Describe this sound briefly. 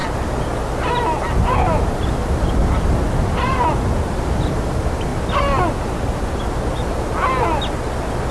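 A bird calling over and over, faint and distant.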